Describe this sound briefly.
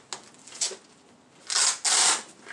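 A folding solar panel being opened on concrete: light taps and clicks.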